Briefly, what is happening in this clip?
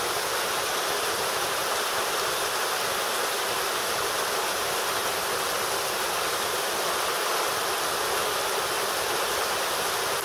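Heavy rain pouring down steadily, an even hiss with no breaks.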